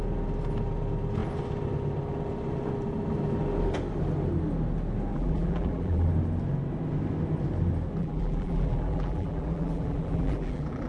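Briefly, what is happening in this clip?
Isuzu 2KG-LR290J4 (Erga Mio) diesel route bus under way, heard from inside the cabin: a low engine rumble whose pitch rises and falls several times as the bus accelerates and slows.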